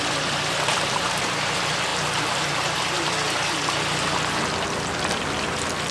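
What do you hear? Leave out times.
Chicken deep-frying in a vat of hot oil: a steady sizzle with fine crackles.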